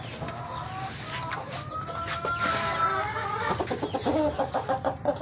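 Several chickens clucking and calling over one another, with one longer drawn call about one and a half to two and a half seconds in.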